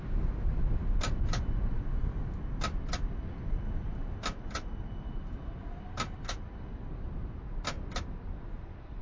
parking meter broken down. coin slot opening and closing continuously.